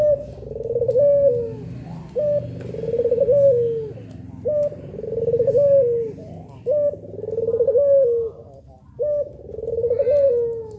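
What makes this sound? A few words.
dove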